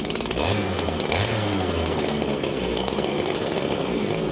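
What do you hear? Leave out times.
Farmertec 288 two-stroke chainsaw catching and running steadily, its engine speed briefly rising and falling several times.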